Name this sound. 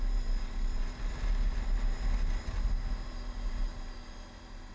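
ATV engine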